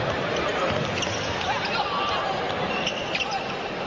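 Basketball being dribbled on a hardwood court over a steady arena crowd murmur, with short high sneaker squeaks about three seconds in.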